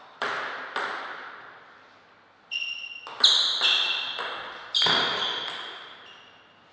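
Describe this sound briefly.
Table tennis rallies: the plastic ball clicking off the table and the rubber bats in quick exchanges, each hit ringing briefly in the hall. The rallies are separated by short pauses between points.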